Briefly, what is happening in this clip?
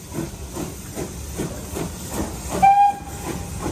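Steam locomotive: steam hissing.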